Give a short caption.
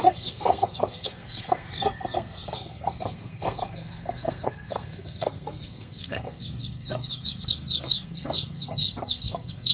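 Domestic hen clucking while her chicks cheep in a continuous stream of short, high, falling peeps.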